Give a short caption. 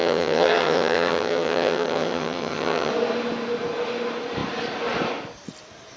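Airbus A320neo airliner with CFM LEAP-1A turbofans, descending on approach with gear down and passing low overhead: a continuous jet roar carrying steady engine tones that slowly fall in pitch as it goes over.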